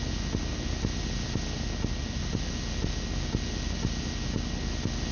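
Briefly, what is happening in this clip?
Steady hiss and low hum of background recording noise.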